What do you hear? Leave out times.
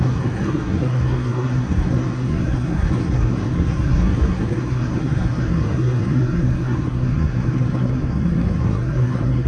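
Steady low rumble and hum inside the cabin of a Boeing 787-9 airliner on the ground just after landing, its engines running at low power.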